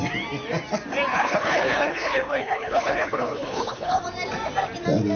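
Several people talking at once: overlapping chatter of a gathered group, with no single clear voice.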